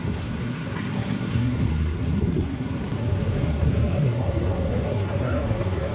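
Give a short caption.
Race convoy vehicles passing close by: cars and motorcycles running, their engine notes rising and falling as they go past, over steady road noise.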